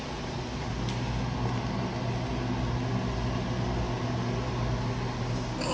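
Steady low mechanical hum with a faint rumble. Near the end comes a short squeak that falls in pitch.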